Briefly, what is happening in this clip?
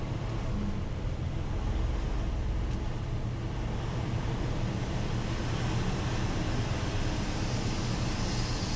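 Semi truck's diesel engine running as the truck creeps forward slowly, heard from inside the cab. There is a brief hiss late on, after which the engine settles to a steady idle.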